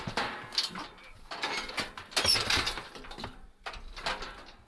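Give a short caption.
Steel Priefert cattle squeeze chute clanking and rattling as a calf shifts inside it and its headgate and levers are worked: a run of irregular metal knocks and clatters.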